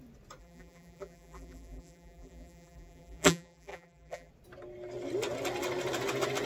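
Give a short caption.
Electric sewing machine stitching a seam around a fabric mask.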